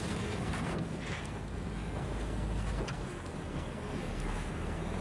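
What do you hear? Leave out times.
Wind buffeting the microphone aboard a moving boat, over water rushing past and a steady low rumble.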